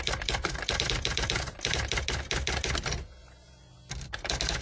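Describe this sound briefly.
Typewriter keys striking in quick runs.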